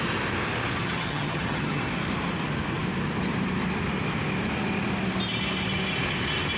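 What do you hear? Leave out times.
Roadside traffic: heavy trucks' diesel engines and tyres passing, with motorcycles and cars.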